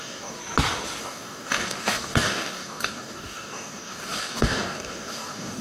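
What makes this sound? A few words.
liana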